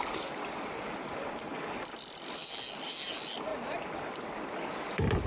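River water washing against a small boat, with wind on the microphone. A brief bright hiss comes about one and a half seconds in, and loud knocks near the end as a landing net is handled.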